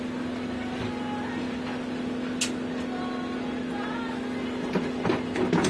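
A steady low hum with a single sharp click a little before halfway, then a clatter of metal tools knocked and moved about on a wooden workbench near the end.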